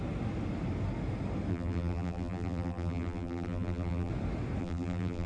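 Steady cabin noise inside a jet airliner on its descent toward landing: an even rumble of the engines and the airflow, heaviest in the low end.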